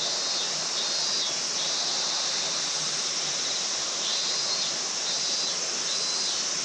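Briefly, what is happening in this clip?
Insect chorus in a rice field on a late-summer evening: a steady high-pitched trill.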